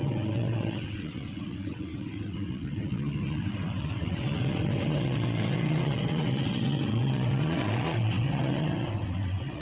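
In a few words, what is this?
road traffic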